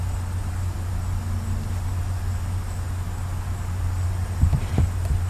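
Steady low electrical hum with a faint, evenly pulsing high-pitched whine over it, and a few soft clicks about four and a half to five seconds in.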